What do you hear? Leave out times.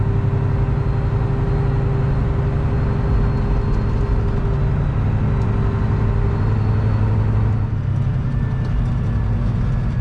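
Semi truck's diesel engine running with road noise, heard from inside the cab while driving.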